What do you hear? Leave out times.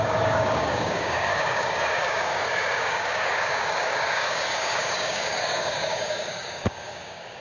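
An InterCity express hauled by an EP09 electric locomotive passes at speed.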